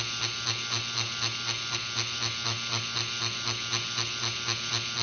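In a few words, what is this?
tattoo machine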